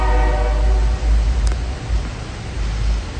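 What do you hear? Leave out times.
Locomotive air horn sounding three long blasts.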